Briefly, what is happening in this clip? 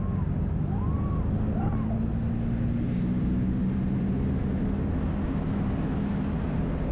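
Motorbike engine running steadily under way, with road and wind noise, heard from the rider's seat in moving traffic.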